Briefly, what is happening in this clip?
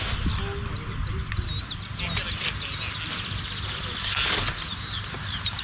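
Birds chirping with quick rising and falling twitters, over a steady low rumble.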